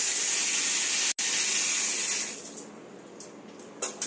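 A pressurised water jet hisses as it sprays out of a drill hole in a PVC water pipe, then fades away about two and a half seconds in. A fast, regular pulsing starts near the end.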